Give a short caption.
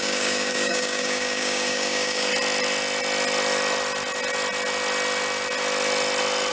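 Airthereal AH1000 ozone generator running with its ozone tubes energized: a steady electrical hum of several held tones over an even hiss, with a few faint clicks.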